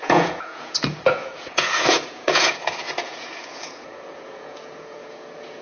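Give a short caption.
A plastic pre-workout tub and shaker cup handled on a countertop.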